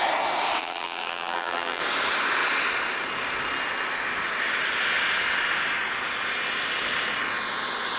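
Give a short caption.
Radio-controlled scale Bell 47G-3B-1 model helicopter in flight.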